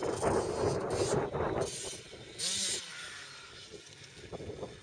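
Yamaha YZ85 two-stroke dirt bike engine running as the bike rides across grass. It drops off in the middle, with a brief rush of noise about two and a half seconds in, then picks up again near the end.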